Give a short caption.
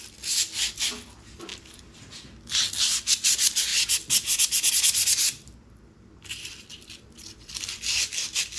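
Hand abrasive scrubbing rust off a steel hitch pin.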